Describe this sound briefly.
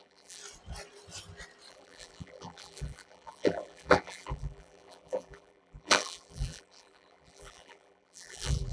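Plastic-gloved hands rubbing and patting crispy-fry flour onto a whole red tilapia in a stainless steel bowl: soft, irregular rasping with occasional light knocks against the bowl.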